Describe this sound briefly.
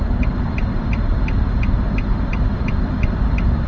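Even, regular ticking that keeps going without a break, over the low steady rumble inside a car waiting at a traffic light.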